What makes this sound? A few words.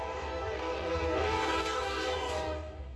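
freight train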